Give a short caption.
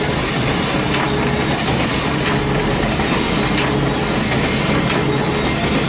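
Canon imageRUNNER 2545i laser copier printing.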